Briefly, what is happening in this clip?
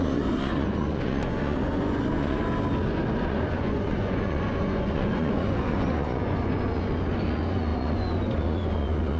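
A vehicle engine running under way, its pitch rising and falling again and again as it speeds up and eases off, over a steady low rumble.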